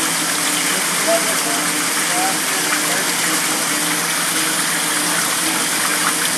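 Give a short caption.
Steady rush of flowing water at a fish lift trap, with a low steady machinery hum underneath.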